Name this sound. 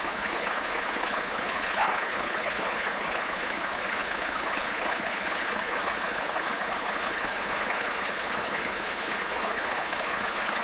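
ambient noise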